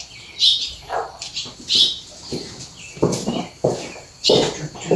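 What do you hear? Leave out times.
Small birds chirping in quick, short, high notes throughout, with a few soft low thuds and rustles.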